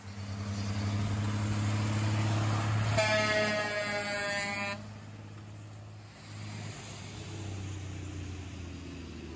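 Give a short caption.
Semi trucks passing at road speed.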